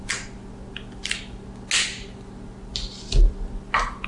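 A few separate sharp clicks and taps of plastic markers being handled, set down and picked up, the sharpest about two seconds in.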